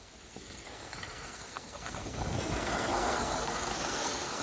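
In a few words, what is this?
skis on snow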